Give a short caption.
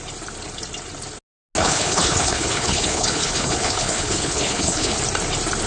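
Batter-coated ripe plantain slices deep-frying in hot oil in a stainless steel pan.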